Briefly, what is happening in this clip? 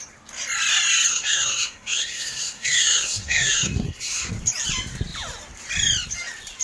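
A flock of Alexandrine parakeets calling: clusters of short, harsh, repeated squawks that come and go throughout.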